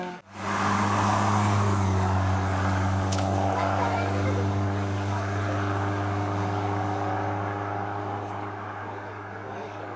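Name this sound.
race car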